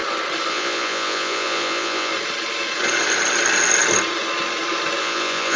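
X3 mill's spindle running steadily while a three-flute end mill cuts into a 6Al-4V titanium plate at 12 inches per minute. The cut gets louder, with a high thin tone, from about two and a half seconds in for just over a second, and again briefly near the end.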